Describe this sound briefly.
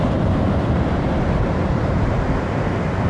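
Sea surf washing onto a sandy beach, a steady rush of waves with wind on the microphone.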